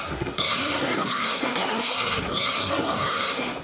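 A woman screaming and shrieking loudly, one cry after another, with a brief break about half a second in and a fall-off just before the end.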